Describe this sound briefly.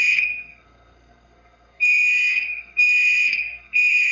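Fire alarm sounding under test, beeping the temporal-three evacuation pattern.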